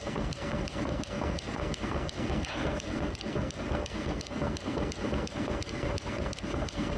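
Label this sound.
power hammer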